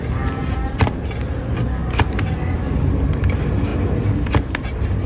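Donkey hoof horn being pared with a push-type hoof-paring blade on a wooden block. There are four sharp knocks at uneven intervals as slices of horn come away, over a steady low rumble.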